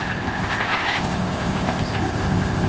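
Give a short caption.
Komatsu bulldozer's heavy diesel engine running steadily while working.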